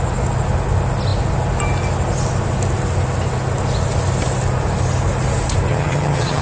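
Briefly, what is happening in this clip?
Insects droning steadily at a high pitch over a low, steady rumble, with scattered light clicks and rustles.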